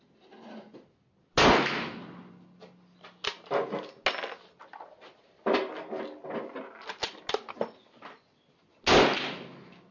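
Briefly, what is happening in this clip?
Four shots from a Ruger 77/44 .44 Magnum bolt-action carbine, each echoing briefly in the covered firing booth. Between the shots come metallic clicks and clinks of the bolt being worked and brass cases landing.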